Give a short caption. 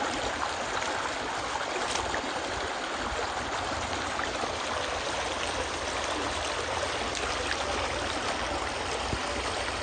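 Shallow water flowing over stones, a steady rushing noise.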